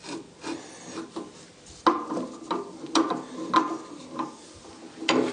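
Irregular metal scrapes and clicks from handling at a drill press: the cast exhaust manifold is shifted on the table and the step drill bit lined up over its stud hole, with the drill not running. The loudest scrapes come in a cluster about one and a half to three and a half seconds in, and one more near the end.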